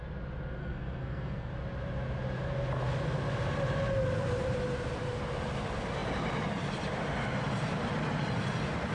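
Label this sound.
train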